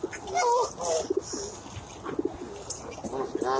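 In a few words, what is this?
birds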